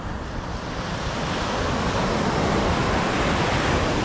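Ocean surf breaking on a beach: the rush of a wave builds over about two seconds, holds, and starts to ease near the end.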